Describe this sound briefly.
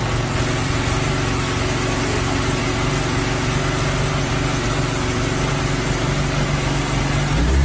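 Kawasaki Ninja H2 Carbon's supercharged 998 cc inline-four idling steadily.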